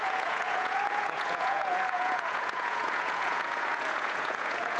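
Stadium crowd applauding steadily at the end of a drum corps performance. A thin wavering tone rides over the clapping for the first two or three seconds.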